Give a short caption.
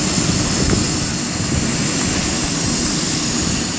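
Canister gas stove burner hissing steadily under a steel mug of water heating toward a simmer.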